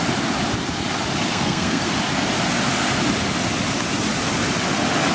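Sea waves breaking and washing up a sandy beach: a steady hiss of surf and foam.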